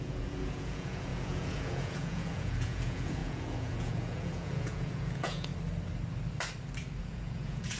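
Steady low rumble of a vehicle engine running, with two sharp clicks about five and six seconds in.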